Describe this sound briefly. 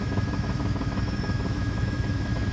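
Helicopter heard from inside the cockpit: turbine whine with steady high tones over the drone of the rotor, as it comes in low to land.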